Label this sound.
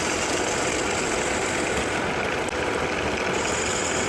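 wood lathe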